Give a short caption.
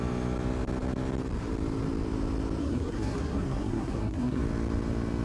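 KTM Duke motorcycle's single-cylinder engine pulling hard as the bike accelerates.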